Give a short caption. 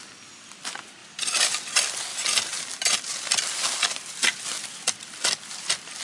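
Steel hoe blade striking stony soil.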